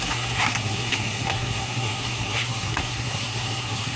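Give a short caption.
A steady low hum.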